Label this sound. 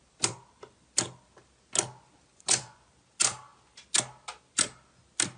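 slime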